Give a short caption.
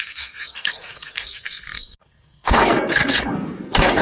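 Shotgun shots at doves.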